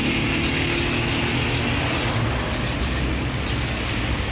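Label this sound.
vehicle engine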